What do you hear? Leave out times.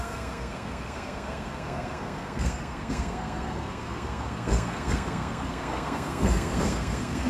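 Hong Kong double-decker electric tram running along its rails, heard from on board: a steady rumble that grows louder, with several knocks and faint whining tones over it.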